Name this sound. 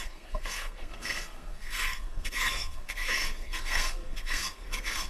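cow grooming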